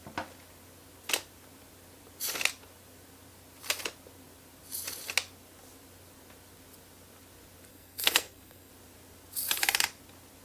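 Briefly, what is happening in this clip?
Lego pneumatic engine running on compressed air.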